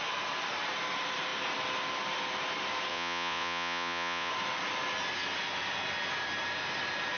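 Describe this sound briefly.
A few light knocks.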